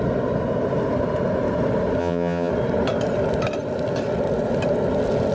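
High-output propane burner running steadily with a loud, even rush under a stainless steel pot of frying onions. From about halfway in, a metal spoon scrapes and clicks against the pot as the onions are stirred.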